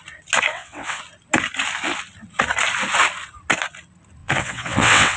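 A hoe blade chopping into dry soil among tree roots: four strikes about a second apart, each followed by the gritty scrape of loosened earth, then a longer scrape near the end.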